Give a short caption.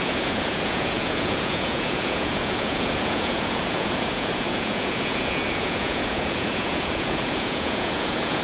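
Water pouring over a canal lock's curved overflow weir into a churning pool below.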